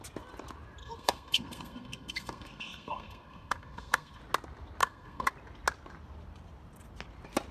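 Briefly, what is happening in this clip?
Tennis rallies: a ball struck hard by racket strings and bouncing on the court, giving sharp pops at irregular intervals.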